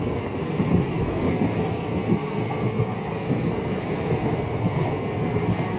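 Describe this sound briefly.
Indian Railways passenger train running at speed, heard from an open coach doorway: a steady, loud rumble of wheels and carriage on the track.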